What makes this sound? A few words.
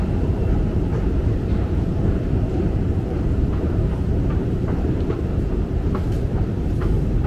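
subway train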